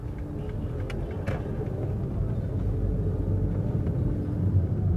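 Street traffic: a low rumble of motor vehicles that grows louder, with a few faint clicks.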